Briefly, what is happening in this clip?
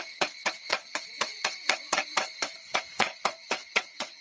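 Wooden stick pounding cucumbers through a plastic bag on a bamboo cutting board.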